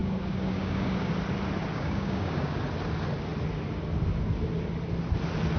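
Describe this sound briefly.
Surf washing in at the water's edge, over the steady drone of a jet ski engine pumping water up a hose to a flyboard. The engine's pitch wavers slightly as the rider hovers.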